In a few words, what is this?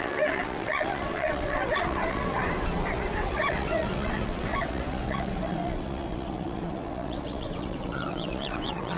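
wolf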